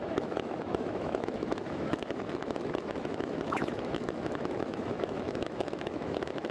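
Aerial fireworks display bursting overhead: a dense, continuous run of sharp crackling pops, with a brief whistle about three and a half seconds in.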